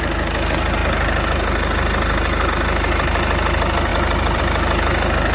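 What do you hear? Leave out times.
2015 Volkswagen Golf TDI's 2.0-litre four-cylinder turbo diesel idling steadily, heard from the open engine bay.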